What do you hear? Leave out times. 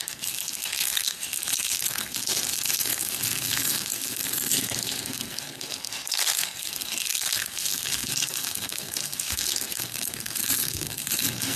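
Dry, brittle soap shards and broken soap bars crunching and crackling as hands squeeze, crumble and rake through a pile of them.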